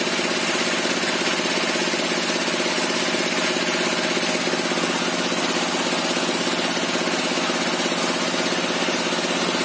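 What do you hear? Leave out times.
A homemade circular table saw running steadily, its blade ripping wooden boards that are fed through it by hand.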